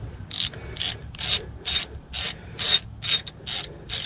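Hand ratchet on an 8 mm Allen socket, rasping in short, even bursts about twice a second as the loosened front-differential drain plug of a Polaris RZR is spun out.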